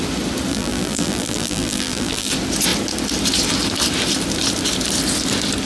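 Melted butter crackling as it is brushed onto hot, fresh-baked feteer pastry on a metal sheet pan: a steady run of fine, irregular crackles and ticks.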